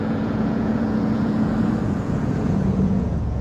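A motor vehicle's engine running steadily, its pitch shifting about two and a half seconds in and settling into a deeper low hum near the end.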